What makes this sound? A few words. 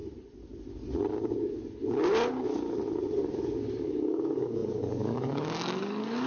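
car engine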